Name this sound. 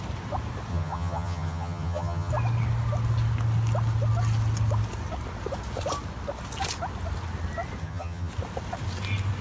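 guinea pig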